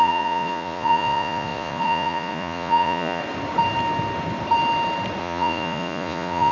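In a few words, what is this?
level crossing bell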